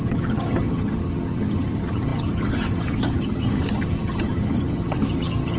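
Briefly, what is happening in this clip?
Steady engine hum of a motorboat on the river, one even drone that does not change.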